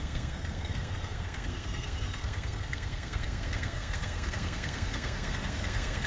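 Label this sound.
traffic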